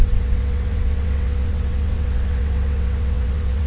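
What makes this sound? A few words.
hum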